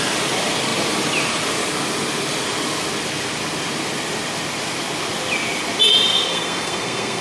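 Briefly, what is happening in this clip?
Steady low rumble of outdoor background noise.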